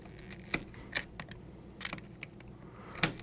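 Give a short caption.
Hobby knife cutting through the thin plastic webbing between model-railway flex-track ties: a scatter of small sharp clicks and snaps.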